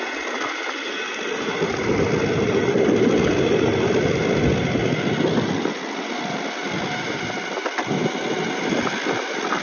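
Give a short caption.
Meepo Envy NLS 3 electric skateboard rolling over a concrete path: a continuous rumble of the wheels on the pavement mixed with wind on the microphone, with a faint high whine at times.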